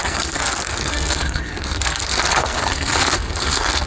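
Clear plastic bag crinkling and rustling as a hand-held air pump with a corrugated hose is worked out of it, in irregular crackly handfuls.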